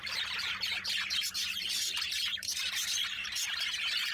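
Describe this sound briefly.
Male budgerigar (parakeet) warbling: a continuous, rambling chatter of quick chirps, clicks and squawks.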